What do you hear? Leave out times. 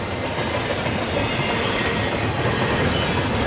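Diesel freight locomotive's multi-tone air horn.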